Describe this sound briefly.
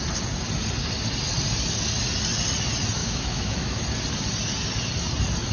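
Hose-fed foaming coil-cleaner gun hissing steadily as it sprays soapy cleaner onto a heavily soiled condenser coil, over a steady low rumble.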